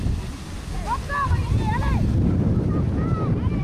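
Wind buffeting the camera microphone, a steady low rumble, with brief voices calling out about a second in, around two seconds in, and again near the end.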